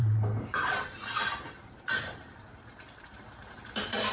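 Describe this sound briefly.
Steel spoon scraping and clinking against a stainless-steel kadai while stirring chicken in gravy. There are a few sharp clinks.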